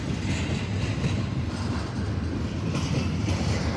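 Double-stack container train's well cars rolling past close by: a loud, steady rumble of steel wheels on the rail, broken by scattered clacks.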